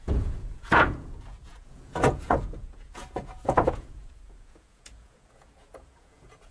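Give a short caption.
A run of irregular knocks and thumps, about seven in all.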